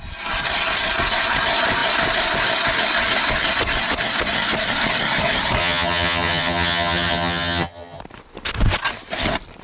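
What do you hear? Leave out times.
Hand ice auger drilling through ice.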